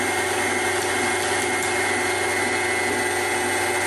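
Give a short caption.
KitchenAid stand mixer motor running steadily, beating cake batter as flour is added.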